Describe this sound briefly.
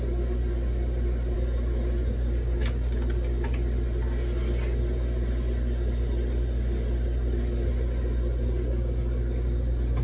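Steady low mechanical hum of a machine running in a small room.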